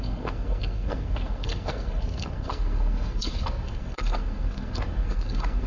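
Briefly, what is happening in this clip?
Close-miked chewing of noodles and seafood.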